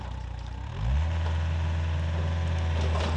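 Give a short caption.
Diesel engine of a compact track loader running under hydraulic load, its speed sagging and recovering over and over as the machine pushes and shakes trees.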